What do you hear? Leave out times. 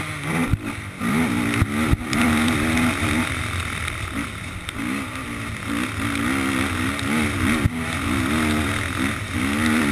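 Honda race quad's engine at racing speed, revving up and dropping back again and again as the throttle is worked on and off over the dirt track, with a few sharp knocks along the way.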